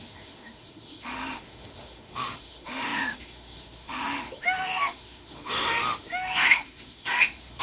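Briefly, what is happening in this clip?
Geese honking: many short, repeated calls from several birds, overlapping at times.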